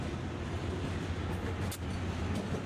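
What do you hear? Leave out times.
A diesel-hauled freight train led by a GE CW40-8 approaches with a low engine rumble that builds steadily.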